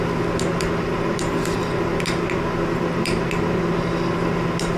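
Room tone: a steady low hum with a dozen or so faint, irregular small clicks scattered through it, cutting off abruptly into silence near the end.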